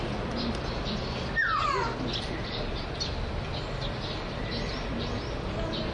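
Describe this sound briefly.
Small birds chirping faintly and often over a steady background hum.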